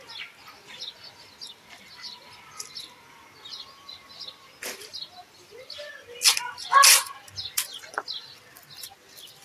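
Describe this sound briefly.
Small birds chirping faintly throughout.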